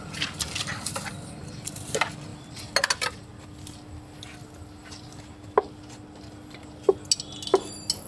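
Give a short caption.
Steel spoon clinking and scraping against small stainless-steel bowls and plates as masala chaat is scooped and mixed.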